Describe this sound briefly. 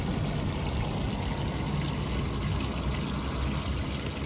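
Lake water lapping and trickling against a fiberglass boat hull, under a steady low hum.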